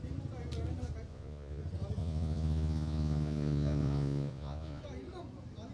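A motor vehicle engine runs close to the microphones with a low, fast pulse. It grows louder for a couple of seconds, then stops abruptly about three-quarters of the way through, with voices around it.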